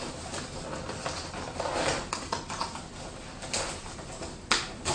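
Cardboard product box being opened by hand: irregular rustling and crinkling with scattered small clicks, and a couple of sharper knocks near the end.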